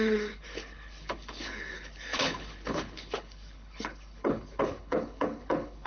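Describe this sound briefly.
Knocking on a wooden door: a few separate knocks.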